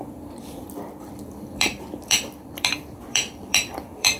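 Metal fork clinking against a dish while spaghetti is gathered. About six sharp clinks come roughly half a second apart, starting about two seconds in.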